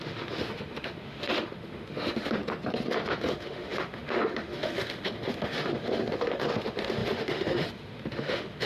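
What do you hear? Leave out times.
Scissors cutting through a cardboard parcel box and its packing tape: irregular snips, scrapes and cardboard rustling as the box is cut and its flaps pulled open.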